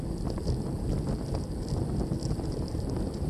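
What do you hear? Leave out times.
Wind buffeting the microphone of a handlebar-mounted bike camera on a fast bicycle descent, a steady low rumble with tyre and road noise underneath and faint high rattling ticks.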